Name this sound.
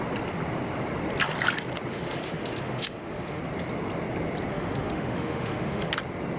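footsteps in water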